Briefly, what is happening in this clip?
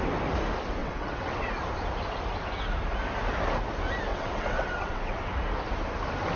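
Steady wash of open harbor water and wind, with a few faint high chirps over it.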